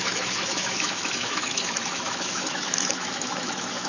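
Steady trickle of water running through a small pump-fed aquaponics setup, water flowing through a homemade swirl filter, with a faint steady hum underneath.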